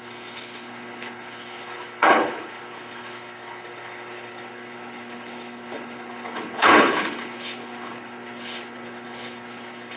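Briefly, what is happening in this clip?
Miter saw started and brought down through a wooden board.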